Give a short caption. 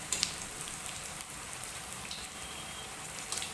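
Potato smiley snacks deep-frying in hot oil: a steady sizzle with scattered crackles, and a few light clicks as a wire spider skimmer turns them in the pan.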